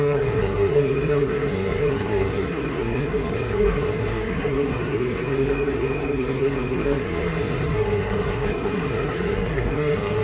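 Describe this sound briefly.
A vehicle's engine and drivetrain running at a steady cruising speed with a steady pitched whine.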